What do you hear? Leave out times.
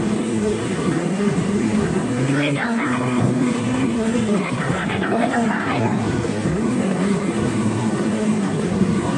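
Personal watercraft (jet ski) engine running at a steady cruising speed.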